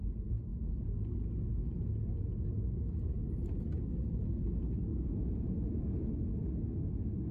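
Loud steady low rumble inside the cabin of a Boeing 737 MAX 8 rolling down the runway after landing: engine and wheel noise.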